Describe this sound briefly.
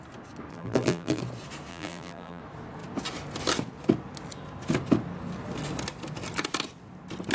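Unboxing handling noise: irregular clicks, taps and scrapes of the plastic drone body and its styrofoam packaging being handled.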